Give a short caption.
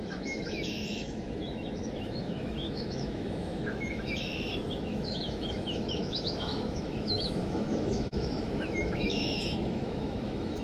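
Small birds chirping and twittering in many short, high calls over a steady low background rush.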